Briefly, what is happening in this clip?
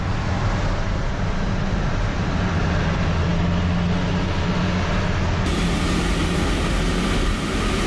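Pickup truck driving on a rain-soaked road, heard from inside the cab: a steady engine hum under the hiss of tyres on wet pavement.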